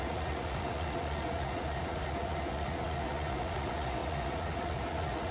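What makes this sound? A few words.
train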